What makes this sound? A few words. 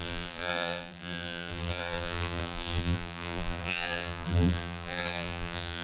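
breathing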